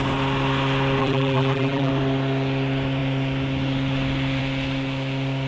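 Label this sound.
electric mower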